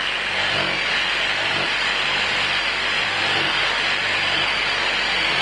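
Corded electric hand saw running steadily as its blade cuts into a tree branch: a continuous motor buzz with the rasp of the blade in the wood.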